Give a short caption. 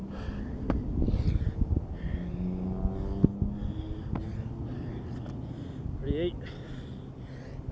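A man breathing hard through burpees, with short knocks and thuds of hands and feet on concrete. A steady low hum runs underneath.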